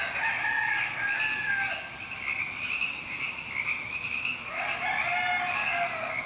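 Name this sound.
rooster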